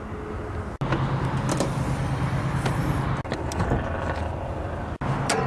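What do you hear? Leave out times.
Several sharp clicks and clunks of a pickup truck's hood-release lever being pulled and the hood latch letting go, over the steady low hum of an idling engine.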